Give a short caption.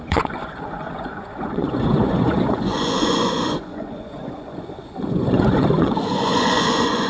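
Scuba diver breathing through a regulator underwater.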